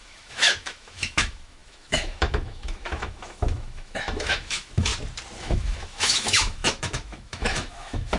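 A plywood board knocking and scraping against a van's metal side wall as it is manoeuvred into place, in an irregular run of thumps and rubbing sounds.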